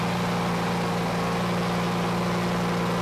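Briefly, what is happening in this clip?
Car engine starting up.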